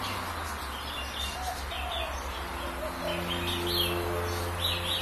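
Small birds chirping in short repeated notes, with a few faint low coos from a spotted dove near the middle. Under them a steady low drone swells past the middle and eases off near the end.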